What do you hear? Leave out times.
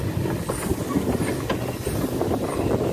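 Hunslet quarry narrow-gauge steam locomotive moving off from a stand.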